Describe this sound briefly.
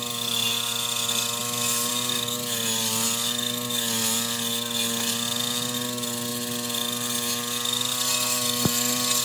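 Small engine of a backpack brush cutter running steadily while cutting weeds, its pitch wavering slightly.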